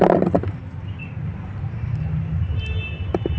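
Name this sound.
falling fruit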